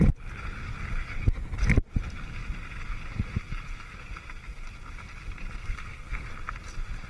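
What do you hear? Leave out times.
Mountain bike descending a dirt trail, heard from a rider-mounted camera: steady wind buffeting and tyre rumble, broken several times by sharp knocks and rattles as the bike hits bumps.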